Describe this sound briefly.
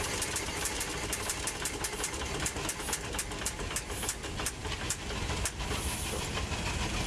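Aultman-Taylor tractor's four-cylinder engine running steadily.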